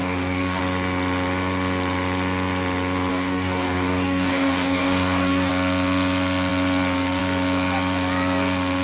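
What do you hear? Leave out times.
Small engine of a remote-controlled floating pump boat running steadily under load, driving the pump that throws a strong jet of water through a hose.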